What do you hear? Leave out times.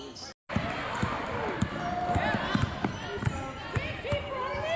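Basketball game sound in a large gym: a ball being dribbled on a hardwood floor, with sneakers squeaking and voices of players and crowd.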